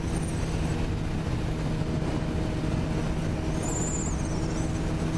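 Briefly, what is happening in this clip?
Sport motorcycle engine running at a steady highway cruise of about 126 km/h, one unchanging engine note under a constant rush of wind and road noise.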